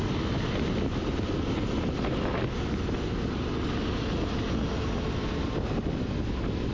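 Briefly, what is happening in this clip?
Motorcycle riding along at a steady speed, recorded on board: the engine's steady rumble mixed with heavy wind rushing over the microphone.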